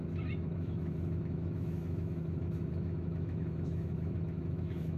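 MAZ city bus's diesel engine idling steadily with a constant low hum, heard from inside the passenger cabin while the bus stands still.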